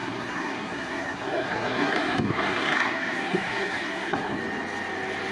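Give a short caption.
Measuring tram car 5521 running on the track: a steady running noise with several held tones and a few sharp clicks or knocks.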